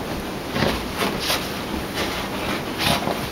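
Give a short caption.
A beagle rubbing and burrowing in a pile of blankets to dry himself after a bath.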